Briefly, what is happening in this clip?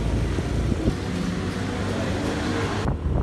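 Outdoor street noise with motorbikes passing over a low traffic rumble.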